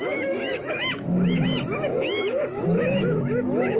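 A pack of spotted hyenas calling all at once while mobbing lions: a dense tangle of many overlapping short cries that rise and fall in pitch. Short, low, steady calls break through it about one and a half seconds in and again about three seconds in.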